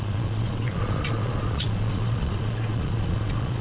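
A few faint small clicks, about a second in and again a little later, as an SD card is pushed into a Nikon D90's card slot, over a steady low electrical hum.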